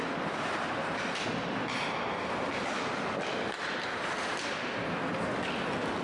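Ice hockey play on an indoor rink: skate blades scraping and carving the ice in a steady hiss, with scattered knocks of sticks and puck, the sharpest crack about three and a half seconds in.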